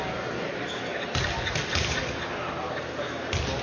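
A ball bouncing on a hardwood gym floor: a few separate thumps that echo in the hall, the first about one and a half seconds in and the last near the end.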